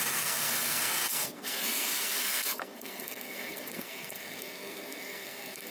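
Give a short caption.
A few clicks and knocks as a clear plastic La Crosse rain gauge is handled and set down.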